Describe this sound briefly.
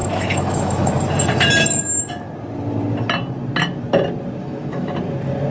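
Steel truck wheel-disc plates clinking and clanking against metal as they are handled at a press.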